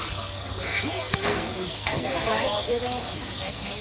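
Several people talking indistinctly, their voices overlapping, over a steady low hum, with one short sharp knock about a third of the way in.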